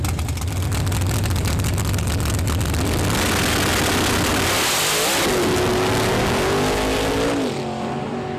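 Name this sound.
car engine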